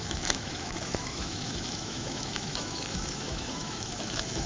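Chicken pieces and onions sizzling steadily in oil in a cooking pot, with a few light clicks, the clearest about half a second in.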